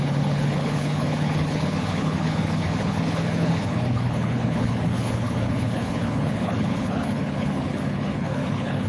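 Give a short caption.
Inside a PAZ 320302-22 bus on the move: its ZMZ-52450A V8 petrol engine pulling under load.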